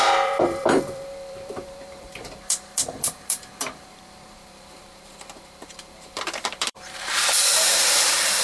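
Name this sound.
knife chopping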